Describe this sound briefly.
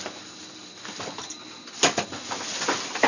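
Plastic film, bubble wrap and cardboard boxes being shifted and dug through by hand.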